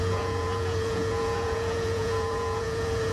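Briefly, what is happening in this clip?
A machine running with a steady drone and a constant whine.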